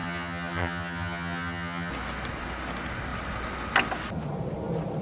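Steady outdoor background rumble and hiss, with one sharp click about four seconds in.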